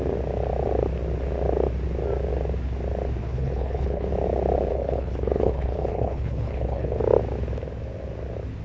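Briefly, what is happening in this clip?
Common frogs croaking in a pond: a dense chorus of short, low, overlapping croaks.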